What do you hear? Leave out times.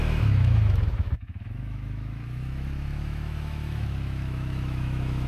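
CFMoto CForce 520L ATV engine running while plowing snow.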